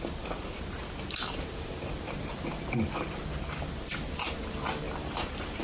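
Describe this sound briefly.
Close-up chewing of a mouthful of food, with scattered sharp crunches and mouth clicks.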